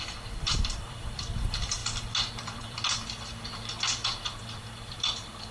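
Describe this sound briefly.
Hailstones striking a roof and paving in a thunderstorm: a dense, irregular patter of sharp ticks with louder single strikes here and there.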